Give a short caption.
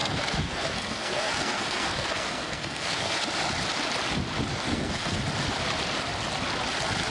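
Wind buffeting the microphone, with low rumbling gusts, over a steady wash of choppy water and waves.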